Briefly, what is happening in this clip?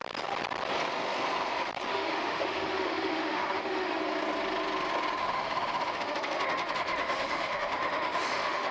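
Road collision between a truck and an SUV.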